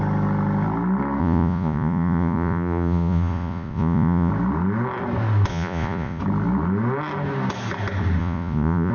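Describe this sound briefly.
The Mercedes-AMG CLA45's 2.0-litre turbocharged four-cylinder engine being revved repeatedly: a series of quick revs that rise and fall, with a few sharp cracks among them.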